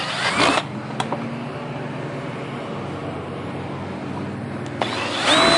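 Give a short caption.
Electric drill running with a 5/32-inch bit, enlarging holes in the thin metal side of an Altoids mint tin. Over the steady hum of the motor come several short, pitched screeches as the bit bites into the metal.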